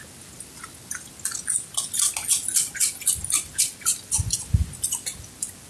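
A raccoon chewing popcorn: a faint run of quick, crisp crunching clicks, with two soft low thumps a little after the middle.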